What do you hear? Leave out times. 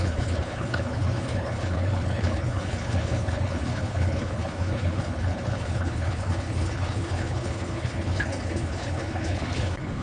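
Food cooking in a wok on an electric stove over a steady kitchen hum, changing after an edit to a rougher simmering sound.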